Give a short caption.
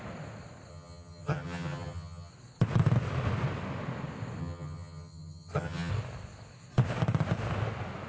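A 49-shot Gold Salute fireworks cake firing in volleys.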